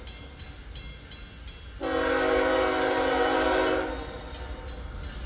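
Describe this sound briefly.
An approaching Iowa Interstate locomotive sounds its air horn for a grade crossing in a series of long and short chord blasts.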